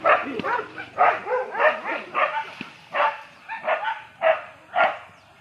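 Dog barking repeatedly at wild elephants, about two barks a second, chasing them off. The barks stop near the end.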